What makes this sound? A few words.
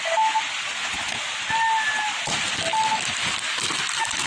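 box handling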